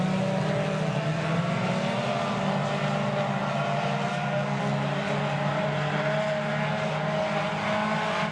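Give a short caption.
A pack of four-cylinder race cars running at speed, several engines at once, their pitches rising and falling as the cars pass and accelerate.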